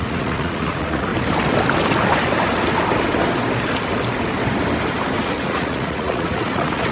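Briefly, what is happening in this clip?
Sea water washing and splashing against rocks.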